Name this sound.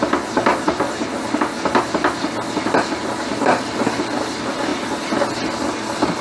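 tongs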